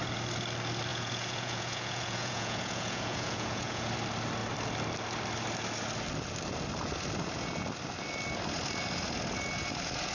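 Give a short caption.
A vehicle engine idles steadily over a rushing noise.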